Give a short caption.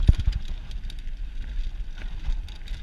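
Mountain bike ridden fast down a dirt trail: frequent sharp knocks and rattles from the bike over rough ground over a steady rush of tyre and air noise.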